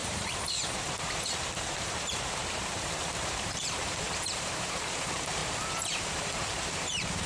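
Outdoor ambience: short, very high, falling chirps come about once a second over a steady low rumble. The rumble grows louder with a low hum in the last second or so.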